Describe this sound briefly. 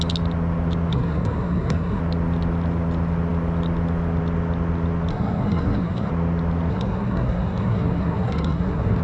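A steady low machine hum, with scattered light clicks and clinks of small metal parts being handled.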